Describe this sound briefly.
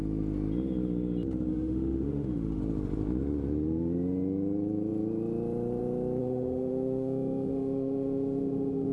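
Benelli 600i inline-four engine through an SC Project slip-on exhaust, accelerating hard under load.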